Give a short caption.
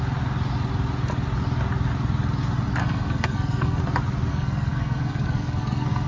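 A steady low motor hum in the background, with a few light clicks and taps as parts are handled on a plastic LS intake manifold.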